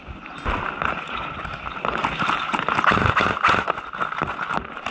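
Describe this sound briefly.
Airsoft guns firing irregular single shots, each a short sharp crack.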